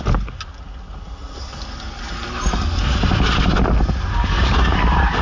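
BMW 325 engine and tyre noise heard from inside the cabin: the loud running cuts away abruptly at the start, stays low for about two seconds, then builds back up steadily as the car is driven hard again. Scattered clicks and rattles run through it.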